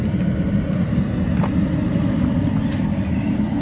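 Steady low mechanical rumble of a running machine, even and unbroken, with a couple of faint clicks.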